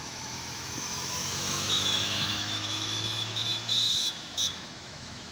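Motor vehicle engine running in nearby road traffic: a steady low hum that stops about four seconds in, with a high-pitched whine over its middle.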